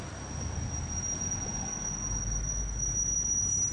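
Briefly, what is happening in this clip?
City bus engines running at a bus stop amid road traffic: a steady low rumble as one bus passes and another idles while passengers board.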